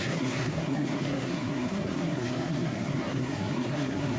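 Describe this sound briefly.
Steady low hum of a running motor, unchanging throughout.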